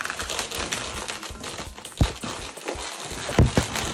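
Inflated Qualatex 260Q chrome latex balloons rubbing and squeaking against each other as they are pinched and twisted together, a continuous crackly rubbing with two much louder squeaks, one about two seconds in and one near the end.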